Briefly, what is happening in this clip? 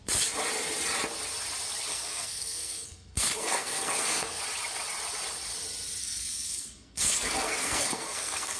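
Hypertherm Powermax85 plasma cutter on a CNC table cutting 3/16-inch mild steel: a harsh, loud hiss from the arc.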